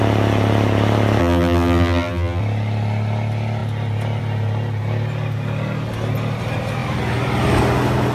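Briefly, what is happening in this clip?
Diesel engine of an M920 6x6 military semi-tractor running steadily under load as it pulls a manure tanker through a field.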